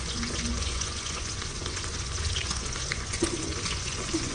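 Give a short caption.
Rava-coated sardines deep-frying in hot rice bran oil: a steady crackling sizzle from the fish that are still frying on their first side.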